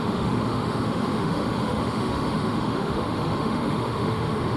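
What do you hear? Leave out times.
New Holland CX720 combine harvester's diesel engine and threshing machinery running steadily while harvesting wheat, an even mechanical drone.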